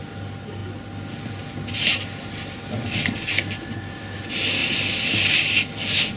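A sheet of heavy painting paper being slid and turned on a tabletop: a few short rustling swishes, and a longer one lasting over a second near the end.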